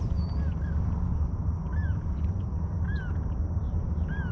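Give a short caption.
A steady low engine rumble.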